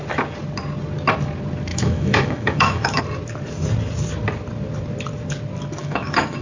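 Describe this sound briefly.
Close-up eating sounds: chewing, with scattered clinks of a metal spoon against ceramic bowls and a plate.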